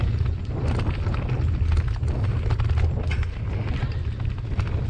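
Mountain bike ridden fast down a rough dirt forest trail: a heavy wind rumble on the bar-mounted camera's microphone, over a continuous clatter of small knocks and rattles from the bike and tyres hitting the ground.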